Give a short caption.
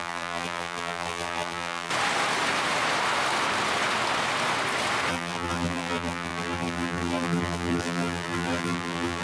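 Heavy rain drumming steadily on a corrugated roof and splashing off the eaves.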